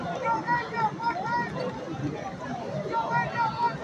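Voices talking at some distance over a general murmur of crowd chatter.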